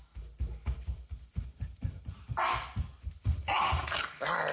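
Dog barking, with three louder barks in the second half over rapid low thuds.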